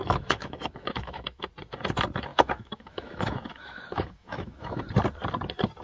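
Irregular light clicks and taps of fingers working a small screw by hand into the cabin air filter cover among plastic trim, the screw being awkward to reach and thread.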